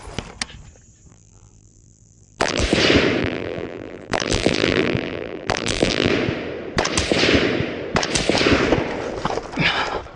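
Five single rifle shots from a 5.56 mm Recce-style AR-15 precision rifle, fired one at a time about one and a half seconds apart, starting about two and a half seconds in, each trailing off in an echo. Softer knocks follow near the end.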